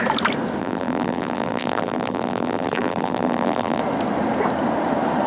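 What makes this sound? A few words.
fish splashing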